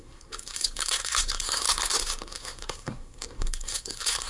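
Plastic wrappers of Panini Prizm basketball card packs crinkling and tearing as the packs are ripped open by hand, in irregular crackles. A single dull thump comes about three and a half seconds in.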